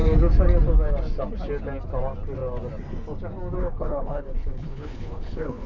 electric tram, kamakura, japan - ride